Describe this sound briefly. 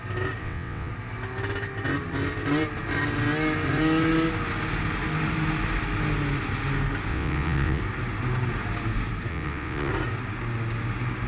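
Arctic Cat M7 snowmobile's two-stroke engine running under way, its pitch rising and falling with the throttle.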